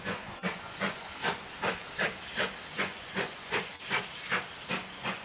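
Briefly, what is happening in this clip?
GWR Manor class 4-6-0 steam locomotive pulling away with its train.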